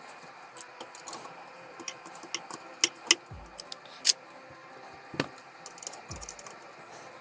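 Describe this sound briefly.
Irregular small clicks, taps and light knocks of hand work on a 3D printer's mainboard: a screwdriver on the board's mounting screws and fingers working plastic wire connectors loose.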